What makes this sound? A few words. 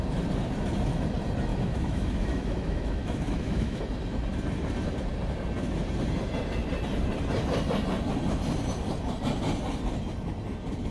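freight train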